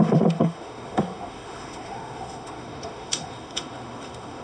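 Eating by hand: faint scattered clicks of chewing and of fingers picking at rice and fried ribs on a plate, after a brief loud burst near the start.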